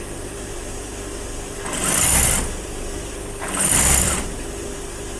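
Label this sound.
sewing machine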